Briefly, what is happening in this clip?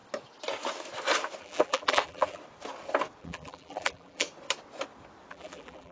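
Scissors snipping through the thin plastic of a plastic bottle: a string of sharp snips and crackles.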